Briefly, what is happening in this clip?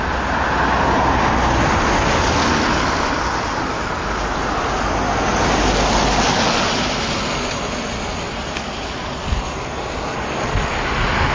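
Motor vehicles passing one after another on a wet road, each a hiss of tyres that swells and fades away. About six go by.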